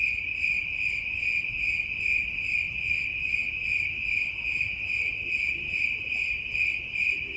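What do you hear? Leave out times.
Night-singing insects in full chorus.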